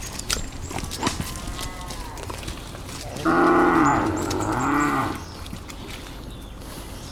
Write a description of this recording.
Yangdi, Li River, farmers and cows